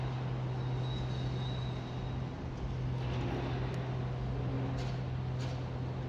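A heavy machine's engine running steadily at a constant pitch. A few faint knocks come in the second half.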